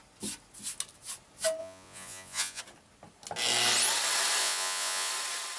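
Aluminum sheet being handled on a steel bandsaw table, a run of light knocks and scrapes. About three seconds in, the bandsaw starts with a quickly rising high whine, then runs steadily with the rasp of the blade cutting the aluminum, and cuts off suddenly at the very end.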